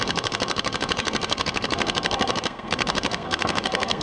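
Proto Reflex Rail paintball marker firing rapid strings of shots, about a dozen a second, broken by two short pauses in the second half.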